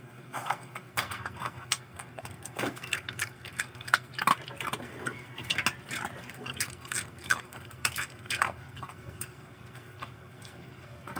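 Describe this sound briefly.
Belgian Tervuren crunching and chewing ice cubes: irregular sharp cracks and crunches, with short pauses between bouts.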